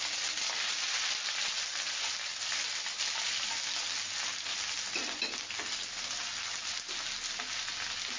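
Chopped okra sizzling as it hits hot mustard oil in a frying pan, pushed around with a wooden spatula. The hiss is dense and even and eases a little toward the end, with a few brief scrapes about halfway through.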